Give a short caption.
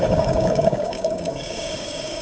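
Scuba diver breathing through a regulator, heard underwater.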